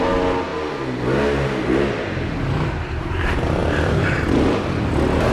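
Small four-stroke pit bike engines running, the throttle blipped so the revs rise and fall several times.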